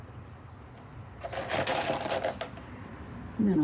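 Small pieces of glass crystal clicking and rattling against each other as they are picked up, a cluster of clicks lasting about a second, starting about one and a half seconds in.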